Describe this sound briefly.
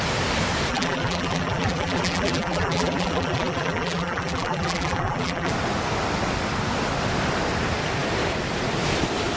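Pacific Ocean surf breaking on a sandy beach: a steady wash of waves that swells and eases slowly.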